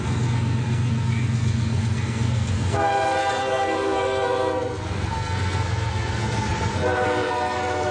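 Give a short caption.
Diesel freight locomotive's multi-chime air horn blowing a run of about seven blasts, the first four in a long-long-short-long pattern for a grade crossing, over the low rumble of the locomotive's diesel engine.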